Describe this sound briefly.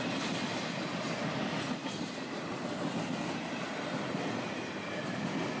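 Florida East Coast intermodal freight train rolling past, its flatcars of trailers and containers making a steady rumble and clatter of steel wheels on the rails.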